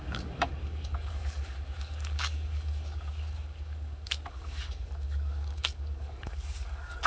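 Red rose petals being plucked by hand from the bush and gathered into a plastic bowl: scattered small snaps and rustles with a few sharp clicks, over a steady low rumble.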